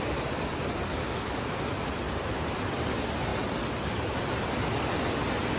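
Waterfall and creek water rushing steadily, an even, unbroken hiss.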